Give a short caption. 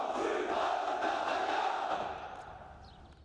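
A formation of soldiers shouting a greeting in unison, answering the president.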